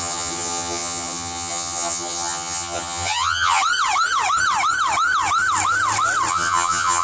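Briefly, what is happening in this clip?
Fire hoses spraying water with a steady hiss over a steadily running pump engine.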